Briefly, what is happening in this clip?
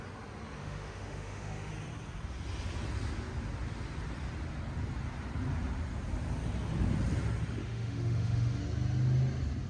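Road traffic on a town street: cars driving past with a steady tyre and engine noise.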